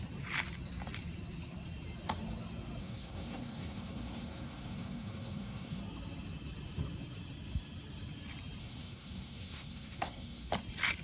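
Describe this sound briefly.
Steady high-pitched drone of summer insects.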